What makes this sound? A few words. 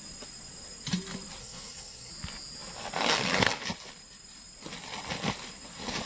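plastic sack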